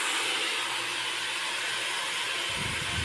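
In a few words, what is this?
hair dryer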